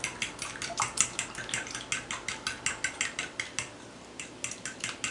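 A spoon stirring a runny yeast-and-egg mixture in a glass mixing bowl, clinking against the glass in quick, even strokes of about four or five a second.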